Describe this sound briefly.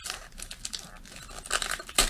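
Crinkling and tearing of the foil wrapper of a Panini Court Kings basketball card pack as gloved hands rip it open and pull the cards out; faint, in many short crackles.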